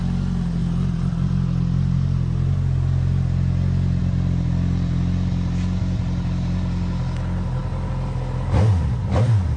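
2019 Suzuki GSX-S1000's inline-four engine idling steadily in neutral, then blipped three times in quick succession near the end, each rev rising and falling back to idle.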